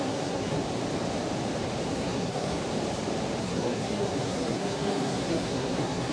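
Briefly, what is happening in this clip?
Steady din of industrial machinery running in a tortilla production plant.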